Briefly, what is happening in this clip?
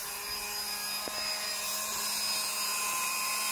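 Electric die grinder running steadily with a small rotary burr, grinding the old weld off a titanium bicycle frame's dropout. The old weld is stainless filler that never fused with the titanium, and it is being cut back to clean metal before re-welding.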